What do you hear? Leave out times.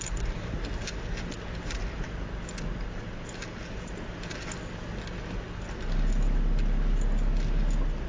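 Car driving slowly on wet beach sand, heard from inside: steady engine and tyre noise, with many light scattered ticks and rattles.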